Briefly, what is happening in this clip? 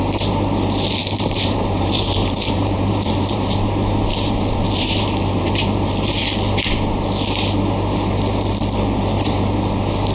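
A long knife slicing the fat cap away from a whole wagyu beef sirloin, the fat being lifted and peeled back by hand: irregular short slicing and peeling strokes, over a steady low hum.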